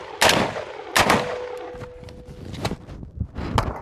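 Gunshots: two shots from an AR-15 rifle about three-quarters of a second apart, then, after a transition from rifle to handgun, two pistol shots near the end. Each shot has a fading echo, and a faint steady ring follows the second shot.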